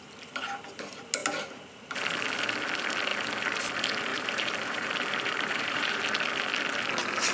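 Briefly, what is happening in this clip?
A wooden spoon stirring rice porridge in a saucepan, with scattered clicks and knocks against the pot.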